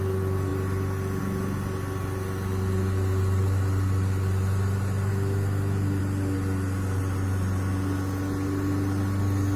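The built-in mini compressor of a cordless handheld airbrush sprayer running steadily as it sprays coating: a low, even motor hum that gets a little louder about two and a half seconds in.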